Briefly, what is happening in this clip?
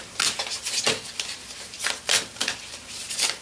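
A deck of tarot cards being shuffled by hand: a long run of soft, irregular card clicks with rubbing between them.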